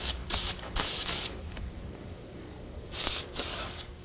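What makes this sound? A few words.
aerosol spray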